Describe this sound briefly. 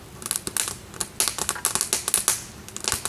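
Wood campfire of split kindling crackling and popping, a dense, irregular run of sharp snaps.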